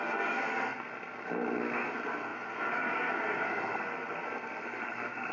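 Shortwave static and hiss from a Zenith Royal 1000 Trans-Oceanic transistor radio's speaker, with faint steady carrier tones as the receiver sits between stations. There is a brief buzz about one and a half seconds in.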